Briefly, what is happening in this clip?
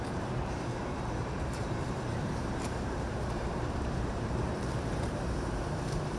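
Steady low mechanical rumble, as of engines running, under an even haze of noise, with a few faint ticks.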